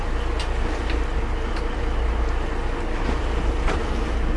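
Steady low drone of a fishing boat's engine running, with wind and sea noise and a few faint sharp ticks.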